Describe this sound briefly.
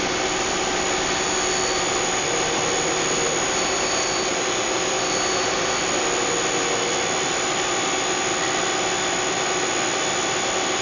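Mazak ST-20 CNC mill-turn lathe powered up and running, with a steady machine hum and a faint high whine.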